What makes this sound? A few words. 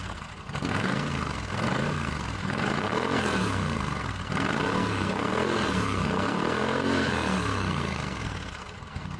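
ATV engine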